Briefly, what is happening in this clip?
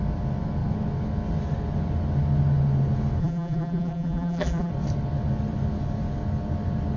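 A Class 345 electric train slowing into a station.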